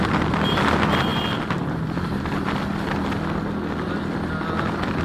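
A small vehicle's engine running steadily while riding along a street, with wind buffeting the microphone.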